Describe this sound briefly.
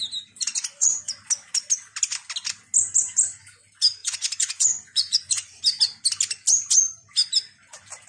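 Male kolibri ninja sunbird singing: bursts of rapid, high, thin chirps, twitters and short trills, with brief pauses between phrases.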